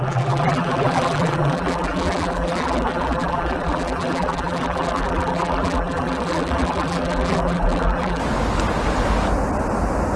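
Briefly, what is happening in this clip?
Trams and street traffic passing along a riverside road: a steady rush of vehicle and rail noise.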